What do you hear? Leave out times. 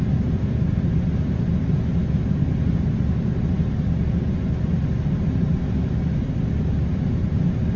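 Air conditioner running: a steady low rumbling whir with a faint hiss above it, unchanging throughout.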